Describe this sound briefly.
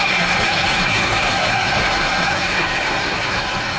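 Steady droning intro sound with a low hum under a wide hiss, slowly fading out.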